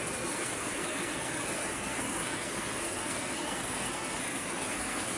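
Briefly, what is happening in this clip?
Centrifugal pump and its electric motor running steadily under load, pumping water: a steady, even noise.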